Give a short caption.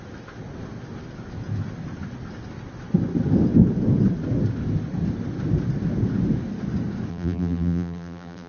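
Thunder rumbling low and building.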